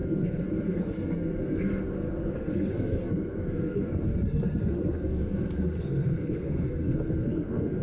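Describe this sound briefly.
Underwater sound of a scuba diver breathing through a regulator.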